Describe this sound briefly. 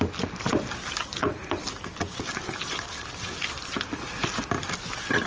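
Gloved hands kneading mixed minced pork and beef in a stainless steel bowl.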